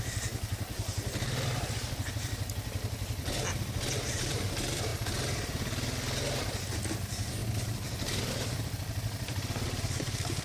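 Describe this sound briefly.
Honda quad bike engine running under load as it climbs a steep, muddy bank, with scattered knocks and clatter from the machine working over the ruts.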